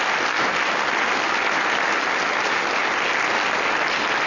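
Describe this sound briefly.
Standing ovation from a chamber of senators.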